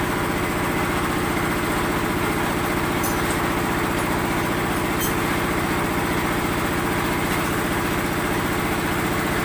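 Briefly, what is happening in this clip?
Small engine running steadily at one even speed, powering a concrete block-making machine.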